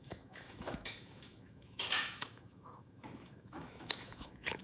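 Scattered light clicks and rustling from small objects being handled, with a noisy scrape about two seconds in and a sharper click about four seconds in.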